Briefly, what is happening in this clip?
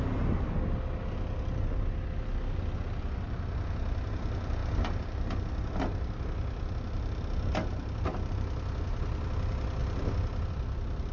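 Heavy equipment diesel engine running steadily, with scattered metal clanks and knocks.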